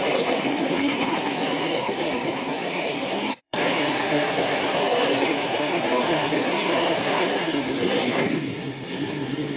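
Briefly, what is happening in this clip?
Running noise of a passenger train heard from inside the carriage: a steady rumble of wheels on rails at speed.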